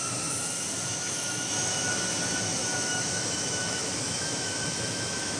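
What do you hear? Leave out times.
CNC flatbed fabric cutting machine running.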